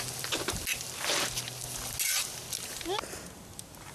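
A metal fork stirring and scraping chili in a cast iron Dutch oven: a few separate scrapes, the strongest about two seconds in.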